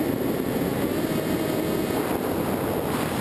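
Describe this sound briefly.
Electric motor and propeller of a Skywalker FPV model plane heard from its onboard camera in flight, under a steady rush of wind over the airframe.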